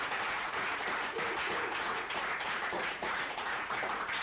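Audience applauding: many hands clapping loudly and densely.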